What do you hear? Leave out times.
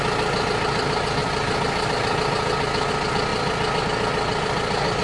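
Farm tractor's diesel engine idling steadily, the same even note with no revving or change in pitch.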